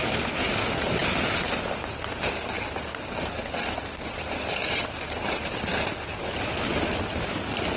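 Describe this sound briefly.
Salal brush being picked by hand: leafy branches rustling and stems crackling and snapping in irregular bursts as bunches are gathered.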